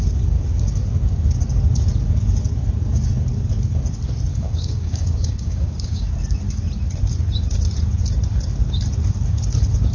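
Horse walking on arena sand: soft hoof footfalls and scattered light ticks, under a steady low rumble.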